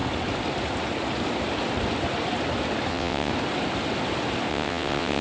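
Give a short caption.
Fast-flowing floodwater rushing across a road: a steady, loud, even rush of water.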